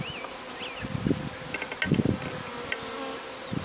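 Honeybees buzzing as a steady hum around a hive during a package installation, with a few sharp knocks as hive parts and the package can are handled.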